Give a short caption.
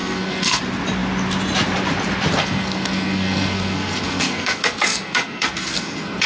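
Steel bricklaying trowel working bricks and mortar: irregular sharp clinks and taps against brick, with short scrapes scattered through.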